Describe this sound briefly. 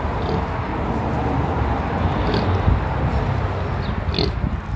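A sow nursing her litter of piglets: a steady low grunting and snuffling.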